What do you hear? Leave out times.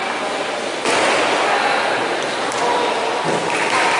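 Spectators in an echoing sports hall applauding and calling out.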